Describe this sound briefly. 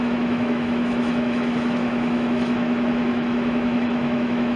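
Steady hum over a hiss, the even background noise of a small room.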